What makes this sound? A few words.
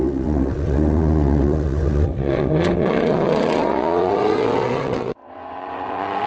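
car engine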